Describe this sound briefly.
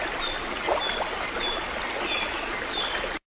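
Steady sound of a flowing stream with scattered high bird chirps.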